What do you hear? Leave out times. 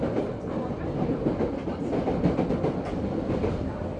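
Eidan 03 series subway train running, heard from inside the car: a steady rumble of wheels on rail with scattered clacks over the rail joints.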